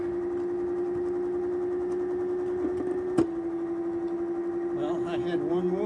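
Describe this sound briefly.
Small electric pitching machine humming steadily.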